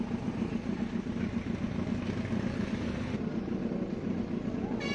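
Harley-Davidson V-twin motorcycles riding slowly past one after another, a steady, pulsing low engine rumble.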